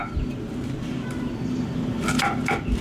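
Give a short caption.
A few light clinks of kitchenware over quiet.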